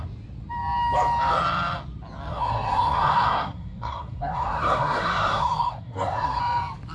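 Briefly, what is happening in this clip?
Flock of white domestic geese honking loudly.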